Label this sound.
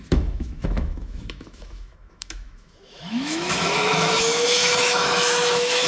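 vacuum cleaner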